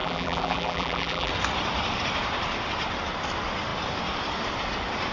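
Unrebuilt Bulleid Battle of Britain Pacific steam locomotive approaching from a distance under steam: a steady rushing noise of exhaust and running train, with a couple of faint clicks.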